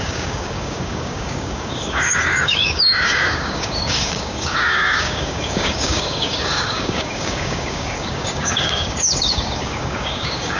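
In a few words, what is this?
crow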